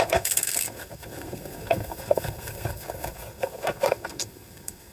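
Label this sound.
screws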